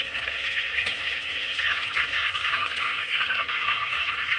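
Batter-coated chicken thighs deep-frying in hot oil in a wok: a steady sizzle dense with fine crackling.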